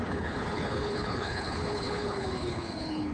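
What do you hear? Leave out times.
Amtrak Capitol Corridor passenger train rolling out of the station close past the platform: a steady loud rumble of wheels on rail.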